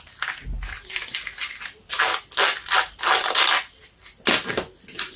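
A thin stick scraping and stirring thick structure paste in a small plastic tub, in irregular short scrapes, a few louder ones in the middle.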